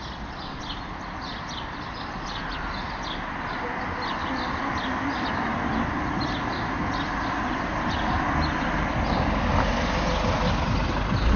Berlin: Vermessungspunkt Maybachufer / Bürknerstraße - Klangvermessung Kreuzkölln ::: 22.05.2011 ::: 05:22
22 May 2011, 05:22